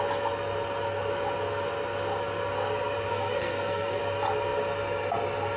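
A port-wine reduction simmering in a pan on a gas burner while being stirred with a wooden spoon, with a few light taps of the spoon against the pan over a steady hum. A short burst of noise comes near the end.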